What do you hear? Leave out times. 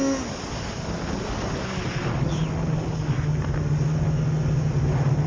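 Snowmobile engine running under way at steady throttle.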